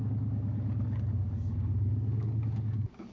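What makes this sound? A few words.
vehicle engine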